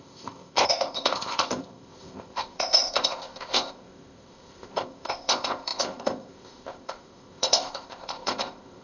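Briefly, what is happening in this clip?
Hand tool being worked on a metal fitting at a motorcycle's gearbox side.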